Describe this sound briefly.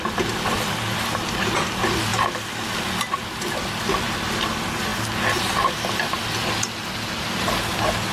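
Pork pieces sizzling as they fry in a soy-sauce and maple-syrup glaze in a frying pan, with chopsticks clicking and scraping against the pan as the meat is stirred and turned.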